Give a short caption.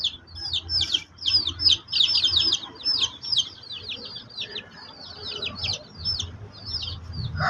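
Chicks peeping rapidly and almost without pause, high and thin.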